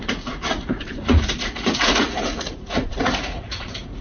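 A crisp wafer being bitten and chewed: faint, irregular little crunches, thickest about one to three seconds in.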